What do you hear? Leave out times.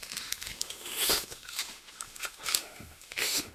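Close-miked open-mouth chewing and lip smacking while biting into and tearing baked chicken leg meat, a dense irregular stream of clicks and smacks.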